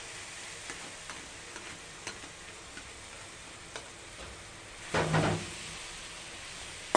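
Boiled noodles sizzling as they are tipped into a hot nonstick wok of fried egg and stirred with a metal slotted spoon, with light scrapes and ticks of the spoon on the pan. A louder clatter comes about five seconds in, and a sharp knock of the spoon against the pan near the end.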